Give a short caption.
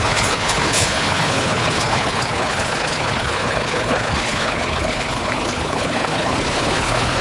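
Scania trucks' diesel engines running as they pull out and drive past, with horns sounding.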